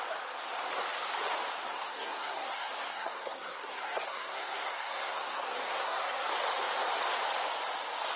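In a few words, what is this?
ocean waves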